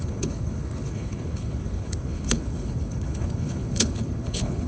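A few light clicks and taps from a Michelin Guardian wiper blade being handled and lined up on the wiper arm, over a steady low background rumble; the sharpest clicks come about halfway and about four seconds in.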